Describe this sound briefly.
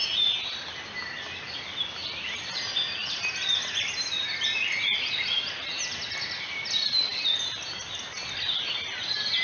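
A chorus of many small birds calling and singing at once: a dense, overlapping mix of short chirps, whistles and trills.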